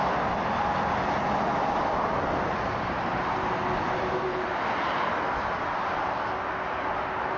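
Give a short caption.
Road traffic on a dual carriageway.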